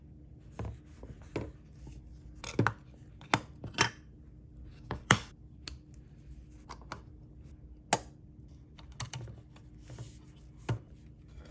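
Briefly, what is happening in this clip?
Sharp clicks and taps of small diecast model-truck parts being handled and fitted.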